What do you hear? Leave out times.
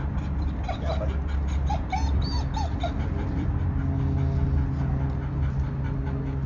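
A dog whimpering.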